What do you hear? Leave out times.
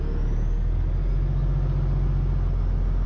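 Cummins diesel engine of a Peterbilt 579 semi truck idling up as a forced DPF regeneration begins, heard from inside the cab.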